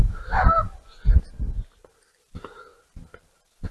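A crow cawing once, about half a second in, over low thuds in the first two seconds; after that only a few faint clicks.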